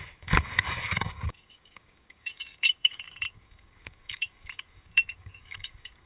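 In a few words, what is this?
climbing nuts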